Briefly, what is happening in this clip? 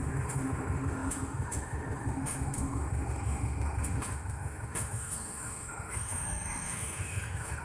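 CC 203 diesel-electric locomotive hauling a passenger train past, its engine running with a low rumble and the wheels clicking over the rail joints.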